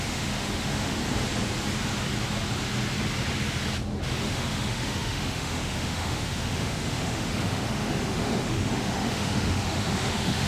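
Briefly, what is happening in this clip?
High-pressure car-wash wand spraying water onto an engine bay to rinse off degreaser: a steady hiss of spray over a low hum.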